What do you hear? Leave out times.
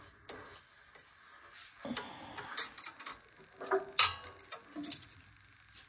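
Light metallic clicks and clinks of wrenches on the rocker-arm adjusting nut and lock nut of a Honda GX620's overhead valves, while the valve clearance is being set. They come at irregular moments.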